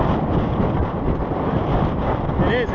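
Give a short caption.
Strong wind buffeting a GoPro's microphone.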